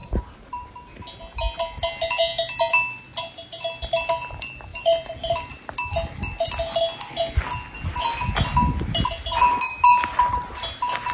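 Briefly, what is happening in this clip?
Flock of sheep and goats with bells on their necks, the bells clinking over and over.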